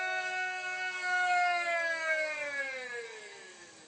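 A border guard's drawn-out shouted parade command: one long held note that slides down in pitch and fades away near the end.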